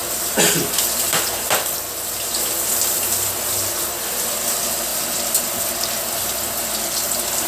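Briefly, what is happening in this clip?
Metal wok heating on a gas burner with a low steady hiss, with sharp clinks and knocks against the pan.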